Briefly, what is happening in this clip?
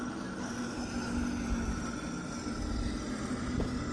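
Radio-controlled model tanks driving over grass, giving a steady engine-like drone.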